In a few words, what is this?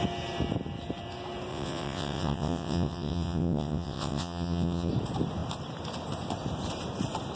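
horse hooves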